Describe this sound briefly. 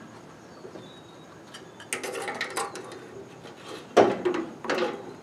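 Handling sounds as a rubber radiator hose with metal hose clamps is worked onto a Model T's radiator neck and engine water outlet. Scattered light clicks and taps.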